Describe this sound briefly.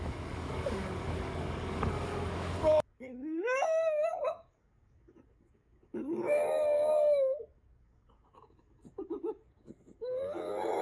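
French bulldog howling: four long, drawn-out howls with pauses between them, the first sliding up in pitch before it levels off.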